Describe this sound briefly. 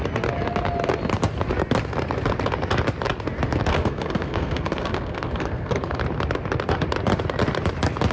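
A dense barrage of aerial firework shells bursting.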